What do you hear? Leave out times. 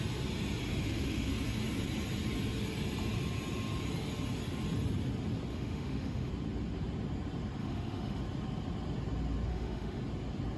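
Steady rushing hum of machinery on a battery-pack laser welding production line.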